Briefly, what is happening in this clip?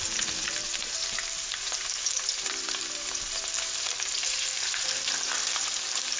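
Seasoned butterflied sardines and a small whole baitfish frying in hot olive oil in a nonstick pan: a steady sizzle with frequent small crackles and pops as the fish cooks and another fillet is laid in.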